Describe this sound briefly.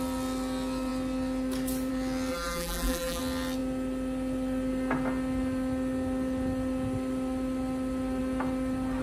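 Taiyo jointer running with a loud, steady hum.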